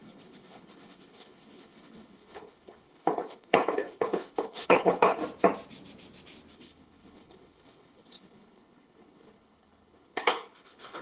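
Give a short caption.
Steel wool scrubbing rust off a knife blade, a steady rubbing hiss of quick back-and-forth strokes.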